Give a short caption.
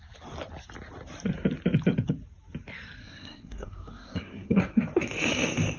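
A hand stroking and rubbing a fluffy dog's thick fur close to the microphone: irregular rustling and scratching.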